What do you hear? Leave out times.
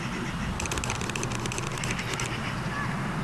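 Steady outdoor background noise.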